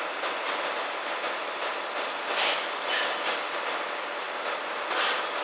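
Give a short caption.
Truck-mounted knuckle-boom crane running steadily as its engine and hydraulics work the lift.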